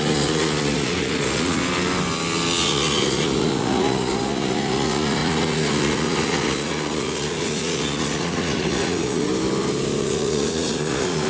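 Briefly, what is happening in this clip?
Several four-stroke geared race motorcycles running flat out around a tight track, their engines revving up and down through gear changes and overlapping as the bikes pass.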